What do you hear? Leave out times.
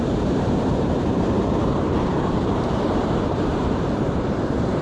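Small waves breaking and washing up a sand beach, a steady rush of surf, with wind buffeting the microphone.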